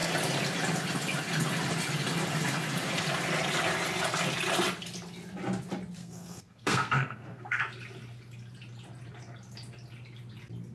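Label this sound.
pouring water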